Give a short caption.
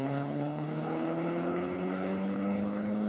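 Peugeot 106 rally car's engine at full throttle, its pitch climbing steadily as it accelerates away out of a bend.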